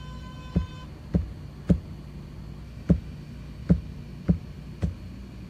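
About nine short, low knocks, unevenly spaced roughly one every half to one second, from drum pads on a PreSonus ATOM pad controller, over a steady low hum. A held pitched tone cuts off about half a second in.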